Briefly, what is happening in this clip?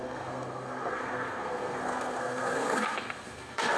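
Skateboard wheels rolling on pavement, growing louder.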